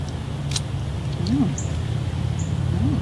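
A low steady hum that slowly grows louder, with one faint click about half a second in and two short high chirps later on.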